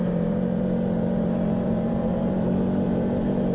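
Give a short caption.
Peugeot 306 S16's 2.0-litre 16-valve four-cylinder engine running hard at high revs, its pitch climbing slowly through a long pull.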